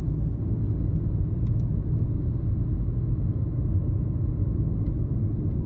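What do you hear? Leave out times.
Car cabin noise while driving on a paved road: a steady low rumble of tyres and engine.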